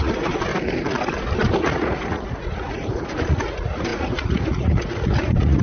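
Wind buffeting the microphone in gusting low rumbles, stronger near the end, with faint scattered crackles.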